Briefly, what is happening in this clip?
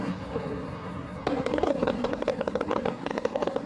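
Hand-made skyrocket display.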